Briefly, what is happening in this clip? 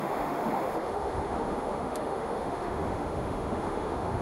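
Steady rushing of a small, clear mountain stream running over rocks and through a riffle, with two faint ticks.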